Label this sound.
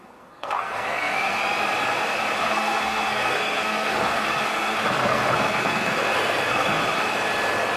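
hand mixer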